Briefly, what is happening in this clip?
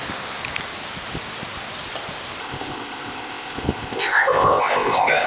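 Background crowd murmur.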